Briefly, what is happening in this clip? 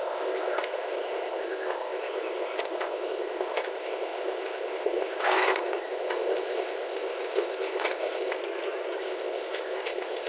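JCB 3DX backhoe loader's diesel engine running steadily, heard thinly without its low rumble. Occasional sharp clanks stand out.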